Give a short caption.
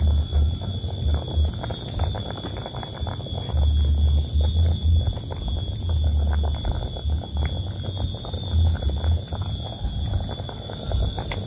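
A steady high-pitched drone on one unchanging tone, with low rumbles coming and going and faint ticks, while tofu and scallions boil in a pot over the camp fire.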